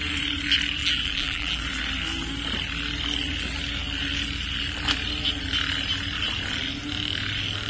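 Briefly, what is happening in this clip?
Dense, steady chorus of many frogs calling, with a lower continuous calling beneath it. A few sharp clicks stand out now and then.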